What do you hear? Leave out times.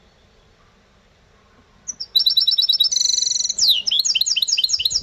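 Caged goldfinch hybrid (mixto de jilguero) singing: a few short, high chirps and a brief trill.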